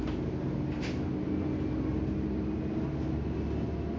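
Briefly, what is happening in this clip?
Diesel engine of a Volvo Olympian 12M double-decker bus running as the bus drives along, heard from inside. The engine note steps up and down in pitch a few times, with scattered sharp clicks and rattles.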